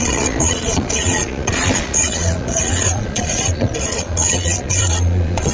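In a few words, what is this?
scraping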